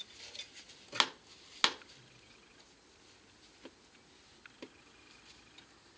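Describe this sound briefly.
Metal clinks, knocks and scrapes of a new front lower control arm being handled into place against the subframe.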